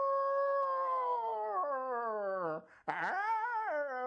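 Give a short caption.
A man imitating a dog's howl with his voice.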